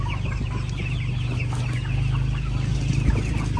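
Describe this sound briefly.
A flock of hens clucking, many short calls overlapping.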